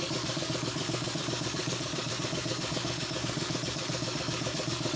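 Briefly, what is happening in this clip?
Champion 80-gallon two-stage air compressor running: its R15 reciprocating pump, belt-driven by a 3 hp single-phase electric motor, pumps with a fast, even pulsing, building pressure in the tank while the gauge still reads low.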